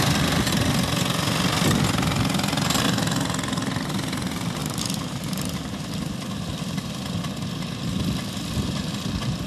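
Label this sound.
kart engine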